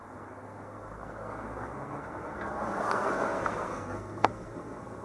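A van passing close alongside a bicycle: its engine and tyre noise swell to a peak about three seconds in and then ease off. A single sharp click comes about four and a half seconds in.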